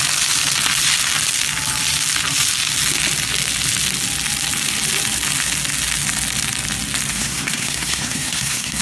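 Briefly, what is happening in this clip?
Sauce sizzling in a pan over an open wood fire.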